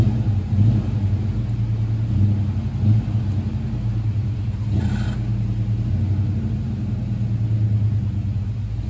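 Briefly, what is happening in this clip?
1977 GMC Sierra's freshly rebuilt engine running as the cab-and-chassis truck drives, the revs swelling now and then.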